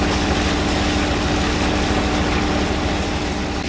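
A sailboat's engine running steadily as the boat motors along, a constant hum and low rumble with water rushing from the wake; the rush eases a little near the end.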